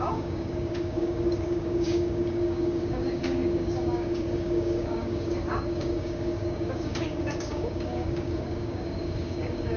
ICE Ffm - Cologne - Bistro
working conditions: ICE3 board bistro, people ordering. background soundscape of engine and various changing high freqiencies.
(zoom h2, builtin mics, 120°)